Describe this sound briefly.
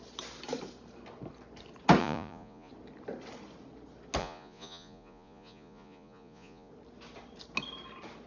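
Metal eating utensil clinking and scraping against a bowl in scattered, irregular strokes while eating.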